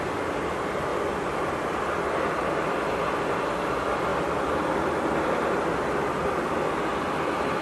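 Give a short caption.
Jet noise from a climbing Boeing 757-200 freighter's two Rolls-Royce RB211 turbofans at climb power after takeoff: a steady rushing roar with no breaks.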